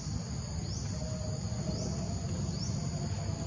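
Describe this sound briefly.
Insects chirping in a steady high drone.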